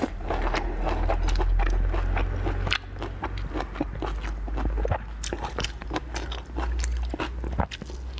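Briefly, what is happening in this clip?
Close-miked biting and chewing of whole shell-on prawns, with continual wet crunching and crackling of shell and flesh.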